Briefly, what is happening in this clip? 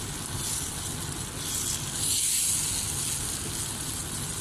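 Dosa batter sizzling on a hot pan as it is poured and spread out with a ladle.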